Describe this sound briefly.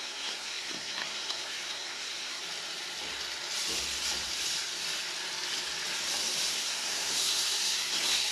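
Chopped greens sizzling in a stainless steel pot as they are stirred with a wooden spoon, with a few soft knocks of the spoon against the pot.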